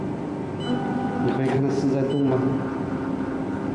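A person speaking briefly over a steady background hum.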